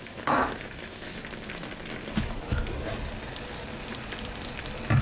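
Thick sarson da saag (mustard-greens purée) bubbling and sputtering in a covered frying pan, a steady crackle like light rain. There is a sharp clink about half a second in, and a few dull knocks around the middle as the glass lid is handled and lifted off.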